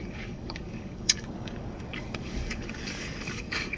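Mouth sounds of a person sucking the juice out of a cracked boiled peanut and chewing, with small clicks and scrapes of the soft, wet shell in her fingers and one sharp click about a second in, over a steady low cabin hum.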